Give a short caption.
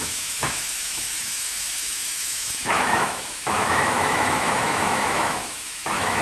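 Chicken frying in oil with a steady sizzle and two light clicks.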